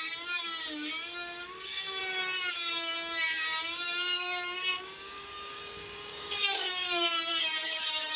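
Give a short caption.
Dremel rotary tool whining at high speed as its bit cuts away thin plywood bracing.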